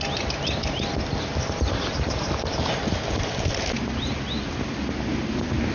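A ridden horse's hoofbeats on soft dirt and turf, coming as irregular dull thuds. They are loudest in the middle as the horse passes close by, then fainter as it moves away.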